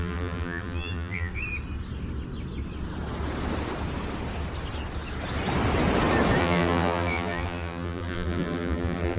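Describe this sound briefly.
Nature ambience.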